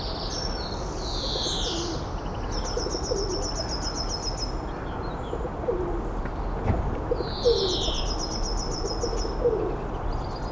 Rewlwy Rd., Oxford, UK - on bridge, ambience
on the bridge, Rewley Rd., early spring morning ambience
(Sony PCM D50)